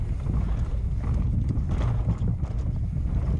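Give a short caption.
Wind buffeting the microphone of a mountain bike's action camera on a fast descent over a dirt trail. Frequent short rattles and knocks come from the bike as it runs over the rough ground.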